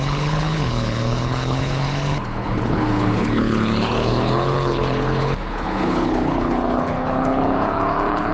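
Aston Martin Vantage's twin-turbo V8 accelerating hard through the gears, its note climbing and dropping back at each upshift, heard close to the exhaust tailpipes. After a couple of edits, sports-car engines accelerating, with one long, steady climb in pitch near the end.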